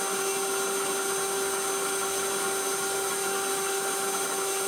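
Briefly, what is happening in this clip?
CNC router spindle running at 24,000 rpm with a steady high whine, while its engraving bit cuts letters into a red plastic plate with an even hiss.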